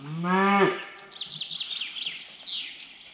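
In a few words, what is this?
cow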